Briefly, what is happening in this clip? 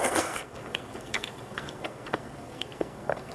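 Close-miked eating of chicken kalguksu: several loud slurps of the knife-cut noodles and broth, with soft wet chewing clicks between them.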